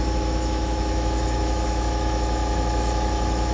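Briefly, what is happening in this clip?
Steady electrical mains hum, a low drone with several evenly spaced tones.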